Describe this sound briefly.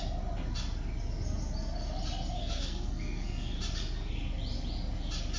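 Small birds chirping repeatedly in short high calls over a steady low hum.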